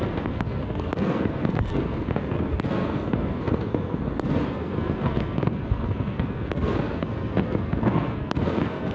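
Fireworks and firecrackers going off all over a city at once. A continuous rumble of distant bangs runs throughout, with many sharp cracks and pops scattered through it at irregular intervals.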